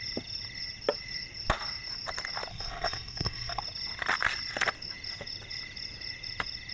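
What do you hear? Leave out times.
A machete chopping and splitting bamboo and firewood.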